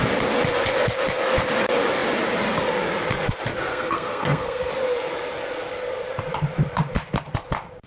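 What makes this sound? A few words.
nail gun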